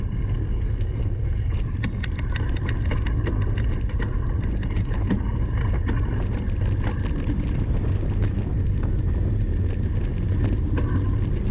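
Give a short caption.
Cyclocross bike being ridden hard, with steady heavy wind rumble on the microphone and frequent short rattles and clicks from the bike over rough ground.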